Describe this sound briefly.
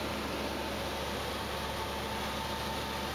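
Steady drone of a light piston airplane's engine and propeller heard inside the cockpit during a descent, with faint steady tones humming above the low rumble.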